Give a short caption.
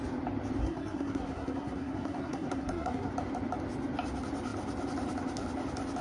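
Colouring pen scratching on paper in quick back-and-forth strokes, over a steady low room hum.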